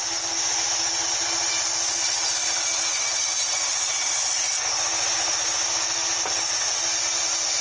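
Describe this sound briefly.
Sawmill band saw running and cutting lengthwise through a log: a steady, loud sawing noise with a strong high hiss.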